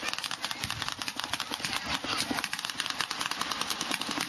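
Rapid, sustained gunfire from a mock ground attack, many sharp cracks a second, over a low engine rumble.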